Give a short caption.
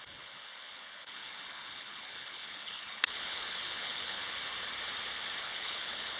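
Steady rush of water from a waterfall and its rocky stream.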